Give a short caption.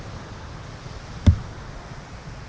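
Steady wind rumble and surf wash on a beach.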